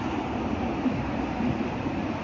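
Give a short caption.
Sea surf washing onto a beach with wind buffeting the microphone, a steady rush that swells and eases.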